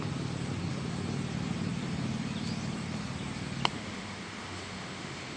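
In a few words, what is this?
wind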